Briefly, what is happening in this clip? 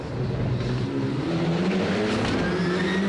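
Mitsubishi Lancer Evo X rally car's turbocharged four-cylinder revving hard, with tyres squealing as it slides through a tyre chicane.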